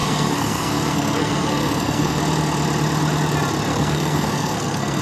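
Diesel tractor engine running at a steady speed, with an even low hum.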